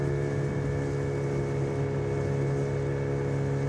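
Motorboat engine running at a steady, unchanging speed, a constant hum.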